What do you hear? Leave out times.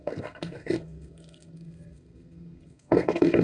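Rustling, scraping and light knocks of a laptop's cardboard packaging being handled: the box opened, the MacBook Pro lifted out, and the accessory tray uncovered.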